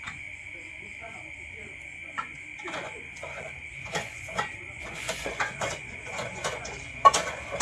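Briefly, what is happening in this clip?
Popcorn kernels popping inside a gas-heated popcorn pot.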